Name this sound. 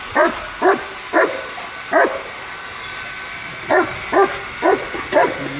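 dog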